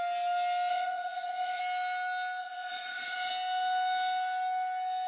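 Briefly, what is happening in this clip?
Federal Signal 2001-SRN rotating tornado siren sounding its steady Alert tone.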